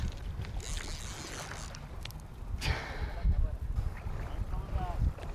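Wind buffeting a body-worn camera's microphone as an uneven low rumble, with a sharp knock about two and a half seconds in and a faint distant voice near the end.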